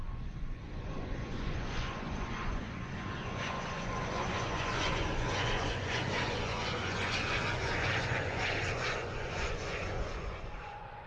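ATR 72-600 twin turboprop on final approach, its Pratt & Whitney PW127 engines and propellers droning as it flies past. The sound builds to its loudest towards the end, then fades, and a steady whine drops slightly in pitch as the aircraft goes by.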